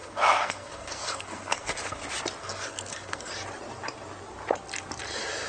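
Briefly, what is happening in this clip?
Close-miked chewing and mouth sounds of a person eating.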